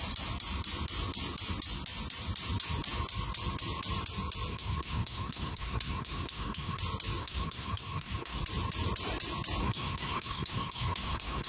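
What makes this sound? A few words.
gas oven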